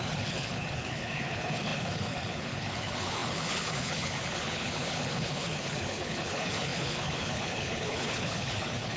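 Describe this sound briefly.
Double-stack intermodal freight cars of a CSX train rolling past steadily, wheels running on the rails.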